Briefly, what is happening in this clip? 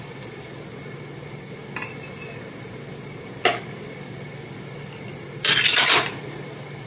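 Seed beads and thin wire clicking and clinking against each other as the wire tail is wrapped back between the rows of beads: a few scattered faint clicks.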